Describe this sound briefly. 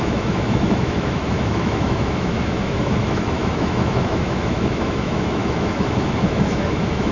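Cabin sound of a 2010 NABI 416.15 transit bus standing still, its Cummins ISL9 inline-six diesel idling with a steady low rumble.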